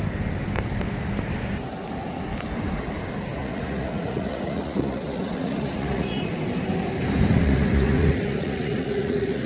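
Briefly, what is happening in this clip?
Road traffic on a city street: cars passing in a steady wash of engine and tyre noise.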